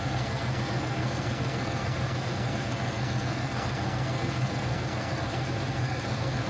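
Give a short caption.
T-34/85 tank's V-2 V12 diesel engine idling steadily, heard from inside the turret as a loud, even, deep drone.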